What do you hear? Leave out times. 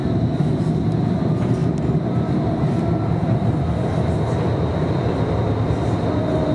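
Electric streetcar running along its track, heard from inside the car: a steady rumble of wheels on rail.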